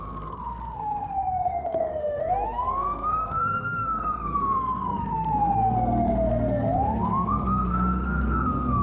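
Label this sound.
siren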